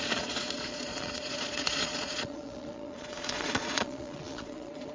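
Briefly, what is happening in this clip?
Stick arc welding with a 2 mm 7018 electrode on a Migatronic Focus Stick 160.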